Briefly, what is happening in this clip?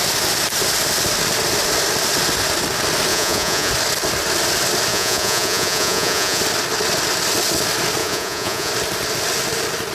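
Ground firework fountain hissing steadily as it sprays sparks, with occasional crackles.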